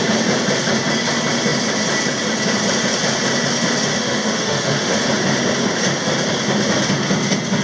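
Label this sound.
freight train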